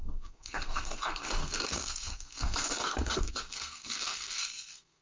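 Plastic shrink wrap being torn and crumpled off a sealed trading card box by gloved hands: an irregular run of crinkling and tearing that stops near the end.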